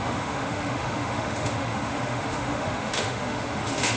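Steady whir of a kitchen fan, with a couple of short crackles from hot oil in a steel wok, one about three seconds in and one at the end.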